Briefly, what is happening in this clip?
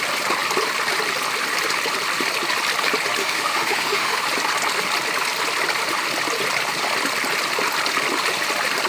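Small natural waterfall: water cascading and splashing without a break. The sound is a steady, even splash with fine trickling and little deep rumble.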